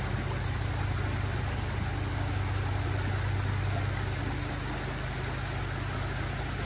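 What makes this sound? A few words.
machine hum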